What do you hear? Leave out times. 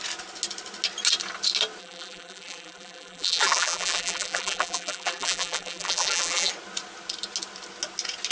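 Small precision screwdriver clicking and scraping against the screws and thin metal casing of a Toshiba 2.5-inch laptop hard drive as it is unscrewed and its cover pried off. Scattered sharp metallic ticks, with a few denser clattering stretches.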